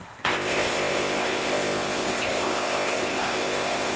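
Steady loud noise of glass furnace burners and blowers in a glassblowing workshop, starting suddenly about half a second in.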